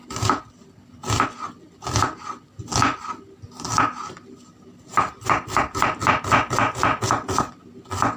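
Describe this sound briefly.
Kitchen knife chopping an onion on a wooden cutting board.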